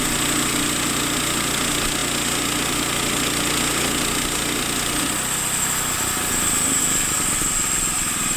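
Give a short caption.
Woodland Mills HM122 bandsaw mill's Kohler gas engine running steadily under load as the band blade saws through a cedar log.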